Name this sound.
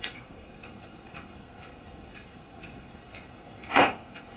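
ticking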